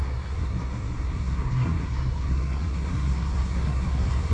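Car rolling slowly, its engine and tyres making a steady low hum, heard from inside the cabin.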